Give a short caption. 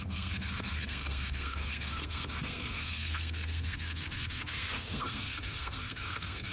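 Magic Eraser melamine sponge scrubbing a vinyl boat seat: steady back-and-forth rubbing strokes over a low hum.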